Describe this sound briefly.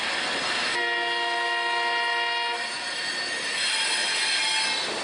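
Loram rail grinder train rolling past close by, its wheels squealing with many steady high tones over the rumble of the cars.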